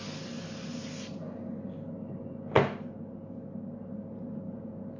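Gravity-feed airbrush spraying white nail paint in a steady hiss that stops about a second in. A single sharp knock follows near the middle and is the loudest sound.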